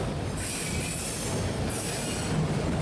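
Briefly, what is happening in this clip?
Autorack freight cars rolling past close by, their steel wheels rumbling on the rails.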